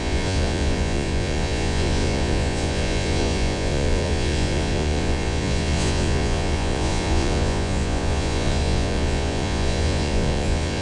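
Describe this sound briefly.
Empty coal hopper cars of a long freight train rolling past, a steady rumble and rattle of steel wheels on the rails.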